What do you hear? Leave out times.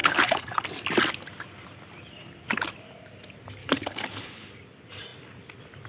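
Wet cast net and flapping fish being handled on the ground: a few short splashy slaps and rustles, about four of them, with small clicks in between.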